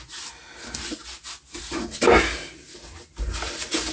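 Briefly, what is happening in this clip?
Light rubbing and handling sounds on a workbench.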